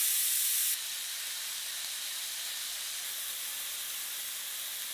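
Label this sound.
frying food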